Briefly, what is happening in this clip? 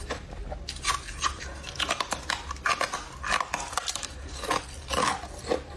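A person biting into and chewing a slab of frozen crushed ice, a rapid, continuous run of sharp crunches close to the microphone.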